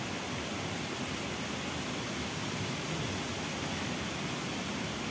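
Steady rushing of flowing stream water: an even hiss with no breaks or separate sounds.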